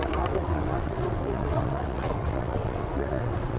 Florianópolis, SC, Brasil - School's Playground - Parquinho do Colégio
After appreciating various soundscapes on this site, we recorded the soundscape of our school's playground. The students remained silent for the first minute to record the sounds from this place and also external sounds. Then, the students started playing, recreating the sounds of children using the playground.
Depois de apreciar várias paisagens sonoras no site, gravamos a paisagem sonora do parquinho de nosso colégio. Os(as) alunos(as) permaneceram em silêncio durante o primeiro minuto para registrar os sons do ambiente e externos ao parquinho. Em seguida, os(as) estudantes começaram a brincar pelo parquinho, simulando este ambiente enquanto está sendo utilizado por crianças.